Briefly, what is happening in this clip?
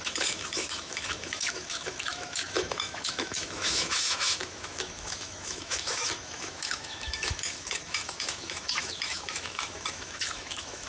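A person chewing a mouthful of rice and stir-fry close to the microphone, with frequent short clicks and taps of wooden chopsticks against a ceramic bowl.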